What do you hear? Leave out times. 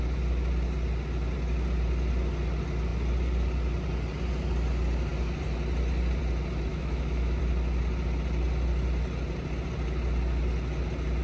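Heavy diesel engine running steadily at a constant speed.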